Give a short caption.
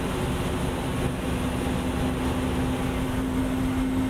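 1989 Gillig Phantom transit bus under way, heard on board.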